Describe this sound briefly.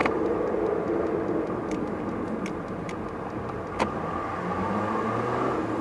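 A car's engine and road noise heard from inside the cabin as it drives slowly and turns in, its low hum shifting in pitch.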